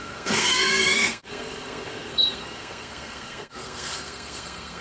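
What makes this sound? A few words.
robot arm motor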